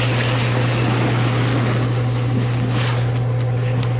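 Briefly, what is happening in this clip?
A steady low hum, with a few faint scuffs and crunches over it.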